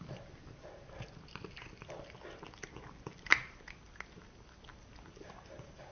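Two Siamese cats licking and chewing a snack off a small metal spoon: a run of small wet smacks and chewing clicks, with one sharp click about halfway through.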